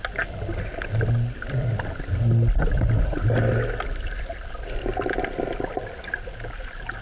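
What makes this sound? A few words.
underwater splashing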